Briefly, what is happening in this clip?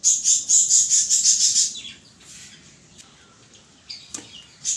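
Fork beating eggs in a glass bowl.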